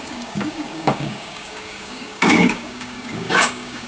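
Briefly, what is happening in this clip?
A few sharp knocks and clicks.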